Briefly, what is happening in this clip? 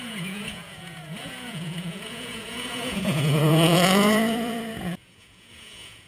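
Three rally cars in turn racing past on a gravel stage, each engine note climbing and wavering as the car accelerates toward the microphone and peaking loud as it goes by, the last a Ford Fiesta.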